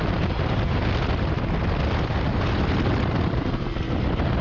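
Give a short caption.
Wind rushing over the action camera's microphone on a 2019 Yamaha R6 at track speed, with the bike's inline-four engine underneath, its pitch rising and falling with throttle and gear changes.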